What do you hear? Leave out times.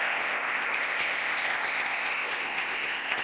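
Audience applauding and cheering.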